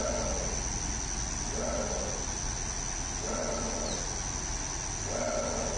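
An animal gives a short, low call about every two seconds, five times in all, over a steady high-pitched insect drone.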